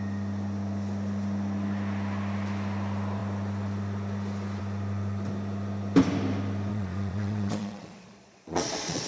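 Tyre changer's electric turntable motor humming steadily for about eight seconds, with a single sharp knock partway through. About eight and a half seconds in comes a loud hiss of compressed air as the machine's pneumatic tilt-back column swings the mounting head away from the wheel.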